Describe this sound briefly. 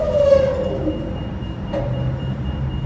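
Commercial front-load washing machine winding down from a spin: the motor and drum whine falls steadily in pitch as the drum slows.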